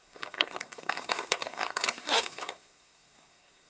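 Clear plastic bag crinkling in irregular bursts as a hand rummages inside it and pulls out a small first-aid case. The crinkling stops just under three seconds in.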